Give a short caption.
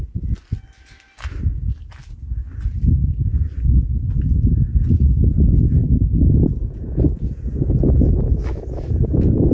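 Wind buffeting a phone microphone.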